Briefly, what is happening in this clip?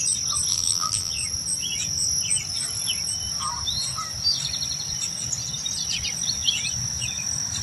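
Outdoor nature ambience: many short bird chirps and calls scattered throughout, over a steady high-pitched insect drone and a fast, evenly pulsing insect trill, with a low rumble underneath.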